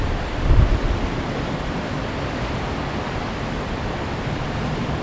On the coast, hiding in the Rocks, Sound of the waves
Zoom H2n MS +XY